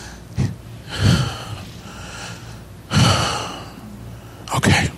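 A man breathing audibly into a handheld microphone during a pause: four short breaths, the loudest just after three seconds in.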